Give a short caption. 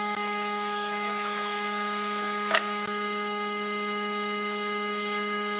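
An electric motor, likely a power tool's, running at a steady speed.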